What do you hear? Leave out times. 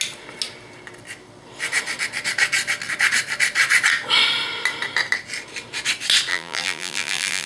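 Fine file blade of a Leatherman multitool rasping on a small plastic part in repeated bursts of quick back-and-forth strokes, with short pauses between bursts. The part is being filed down because it still sits a little high.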